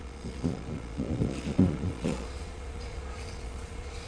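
Small metal clicks and scrapes as an MSR Pocket Rocket 2 burner is screwed onto the threaded valve of a gas fuel canister, a short cluster of them over the first two seconds or so.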